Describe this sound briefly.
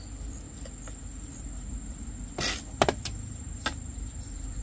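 Scattered sharp knocks and taps of bamboo poles being handled and worked with a machete, coming in irregular clusters. A steady high-pitched insect drone sits behind them.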